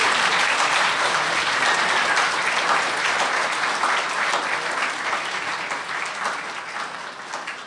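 Audience applauding at the close of a lecture, the clapping dying away over the last few seconds.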